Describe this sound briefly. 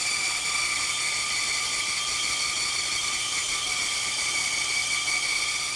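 Bandsaw blade cutting through a wooden block.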